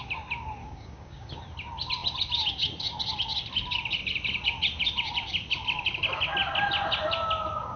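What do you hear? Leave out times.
Birds calling.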